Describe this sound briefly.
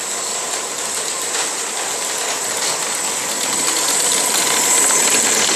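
G-scale live-steam model locomotive running with its small carriages and wagons: a steady hiss with the wheels clicking and rattling on the track.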